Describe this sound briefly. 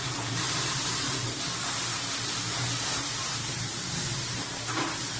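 Water jet from an electric pressure washer hissing as it sprays a plastic air-conditioner panel.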